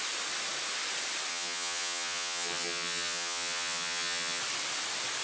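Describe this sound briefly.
Steady rushing hiss of a tall waterfall, with Cane Creek falling about 60 feet over a shale and sandstone ledge.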